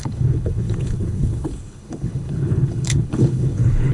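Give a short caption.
Wind buffeting the microphone in a low, fluttering rumble over light lake chop against a kayak hull.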